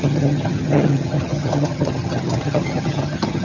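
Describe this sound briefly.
Loaded narrow-gauge sugarcane wagons rolling past on light rails: a steady rumble with scattered sharp clicks of wheels on the track.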